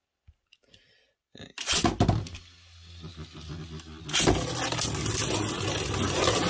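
A few sharp plastic clicks around two seconds in, then about four and a half seconds in Beyblade Burst tops are launched into a plastic stadium: a sharp clack as they land, followed by the steady whirring and scraping of two tops spinning on the stadium floor.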